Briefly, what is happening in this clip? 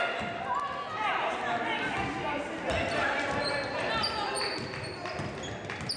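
Basketball game sounds echoing in a gym: a ball bouncing on the hardwood court under a steady mix of players' and spectators' indistinct voices and shouts.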